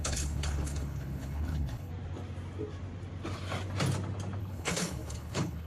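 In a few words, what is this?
wrench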